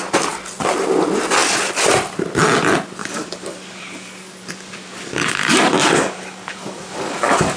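Zipper on a fabric IKEA Poäng seat cushion cover being pulled closed in a few short rasps, the loudest about five seconds in, with rustling as the cover and foam cushion are handled.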